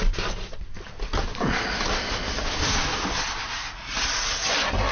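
Cardboard mailer box being torn open by hand along its perforated tear strip and the flap pulled up: tearing and scraping cardboard with a few knocks, loudest in two stretches about two and four and a half seconds in.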